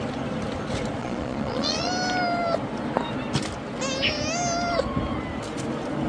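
A kitten meowing twice, each meow about a second long, rising at the start and then held, with a couple of short clicks between them.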